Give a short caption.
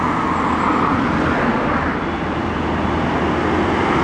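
Road traffic passing.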